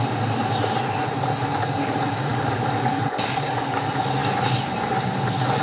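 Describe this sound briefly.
Strong storm wind blowing steadily, with a constant whistling tone under it and short hissy gusts now and then.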